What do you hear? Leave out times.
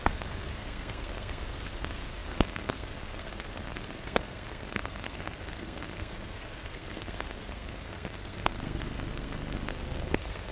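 Steady hiss with scattered sharp clicks and pops, and a brief swell of low rumble late on: the surface noise of a silent archive film transfer with no recorded sound.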